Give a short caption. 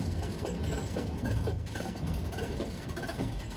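Heavy machinery running steadily with a low engine rumble.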